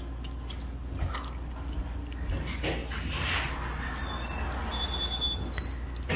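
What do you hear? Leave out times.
Bernese mountain dog puppy licking and chewing a piece of mango: scattered small wet mouth clicks and smacks.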